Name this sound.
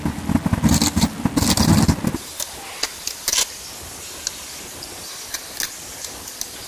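chickens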